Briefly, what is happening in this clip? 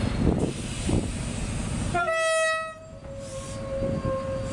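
SU42 diesel locomotive approaching with its engine rumbling, growing closer.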